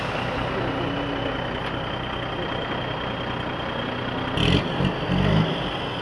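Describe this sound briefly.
Heavy diesel truck engines running: a loaded Volvo truck pulls away past the camera.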